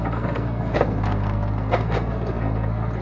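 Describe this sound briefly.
Backhoe loader's diesel engine running steadily under work, with irregular sharp knocks and cracks from the backhoe arm and bucket working the soil.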